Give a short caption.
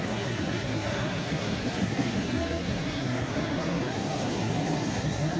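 Norfolk Southern manifest freight train's cars rolling past on the rails, a loud, steady noise throughout.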